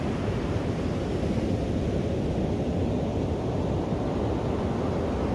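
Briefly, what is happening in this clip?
Ocean surf.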